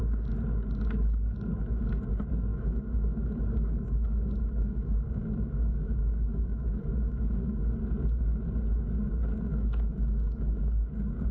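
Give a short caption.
Loud, steady rumble of wind buffeting a moving camera's microphone, mixed with road noise, its loudness fluttering rapidly.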